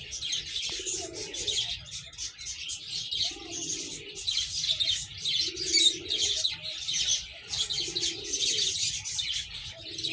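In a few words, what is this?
pigeon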